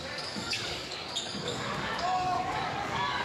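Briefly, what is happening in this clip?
Indoor basketball game sound in a large gym: a ball dribbled on the hardwood floor, sneakers squeaking and a crowd of spectators talking and calling out.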